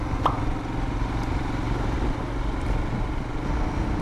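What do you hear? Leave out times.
Royal Enfield Himalayan motorcycle's single-cylinder engine running steadily on the move, with a constant low rumble of engine and road noise.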